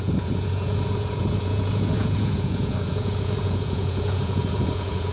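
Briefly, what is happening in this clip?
JCB 3DX backhoe loader's diesel engine running as the machine works, a steady low hum.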